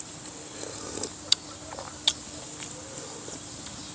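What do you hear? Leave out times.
Eating sounds: a metal spoon clinking sharply a few times against a ceramic soup bowl.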